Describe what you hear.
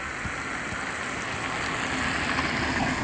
Sound effects > Vehicles
car sunny 05
car, engine, vehicle